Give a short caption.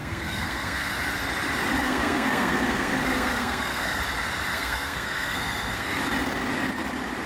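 JR E217-series electric multiple-unit train running past at speed.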